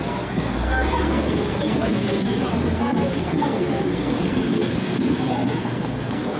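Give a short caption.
Inline speed skates rolling on a wooden rink floor, the wheel hiss rising and falling a few times as racers pass, over background chatter.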